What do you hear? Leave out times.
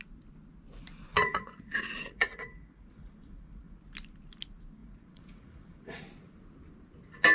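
Metal dishes and utensils clinking and knocking together: a string of irregular sharp strikes, some ringing briefly.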